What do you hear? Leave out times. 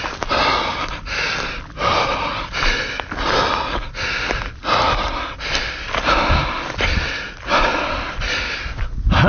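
A runner panting hard in a quick, even rhythm while running.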